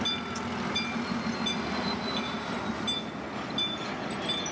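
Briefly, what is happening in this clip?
Narrow-gauge Alco diesel locomotive's engine running steadily as it approaches.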